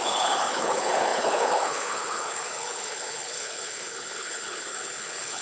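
Steady high-pitched insect drone over a background hiss, with a louder rushing noise for the first two seconds.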